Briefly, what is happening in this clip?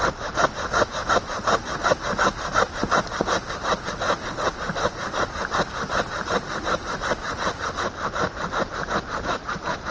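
Hand saw cutting through a fallen dead log, in a steady, even rhythm of rasping strokes.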